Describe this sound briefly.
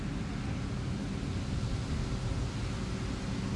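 Steady outdoor background noise: an even rushing hiss with a faint low hum underneath, and no distinct events.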